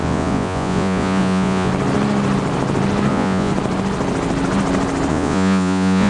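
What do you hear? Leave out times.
A helicopter runs steadily throughout. Over it, a desert race truck's engine revs up and down in repeated short swells as it drives over the rough track.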